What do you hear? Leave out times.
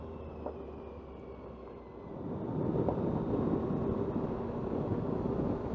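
Motorcycle engine running on a gravel road, its pitch rising and falling with throttle and gear changes, over steady tyre and wind noise.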